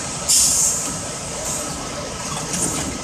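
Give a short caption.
R32 subway train standing at a station with its equipment running: a steady rumble and a steady tone.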